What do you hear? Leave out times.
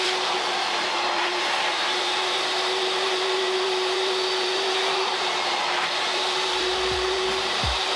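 Vacuum cleaner running steadily, a constant rushing of air with a steady motor whine over it, sucking up dirt from the car's interior.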